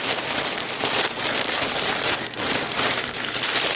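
Clear plastic poly bag crinkling and rustling as knit joggers are pulled out of it, with a few louder crackles along the way.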